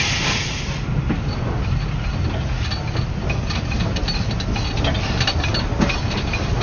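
Steam hissing loudly from a Southern Railway Bulleid Pacific steam locomotive, cut off sharply about a second in. It gives way to a steady low railway rumble with scattered sharp clicks and knocks.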